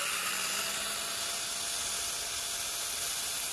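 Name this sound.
hand file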